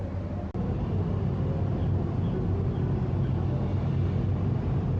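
Outdoor ambience of distant road traffic: a steady low rumble, with a few faint high chirps in the middle.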